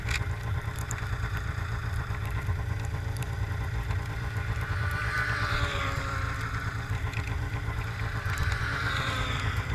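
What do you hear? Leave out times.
Arctic Cat ZR 500 snowmobile's two-stroke engine idling steadily while the sled sits nearly still.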